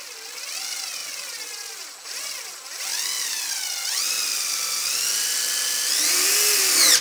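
DeWalt 20V MAX brushed impact driver driving a long lag bolt into wood, its motor whine wavering in pitch as the load changes. It gets louder about three seconds in, then climbs sharply in pitch near the end and stops abruptly.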